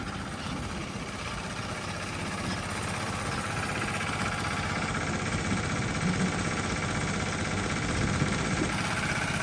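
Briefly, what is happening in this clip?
Sugar beet cleaner-loader running steadily: its engine and chain elevator clatter as beet drops off the elevator into a lorry trailer.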